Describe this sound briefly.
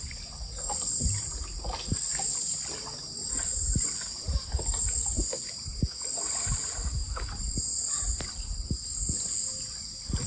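Wooden canoes being paddled.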